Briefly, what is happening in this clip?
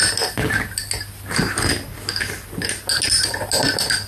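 Lace bobbins clicking against each other in irregular clusters as pairs are crossed and twisted to work cloth stitch in bobbin lace.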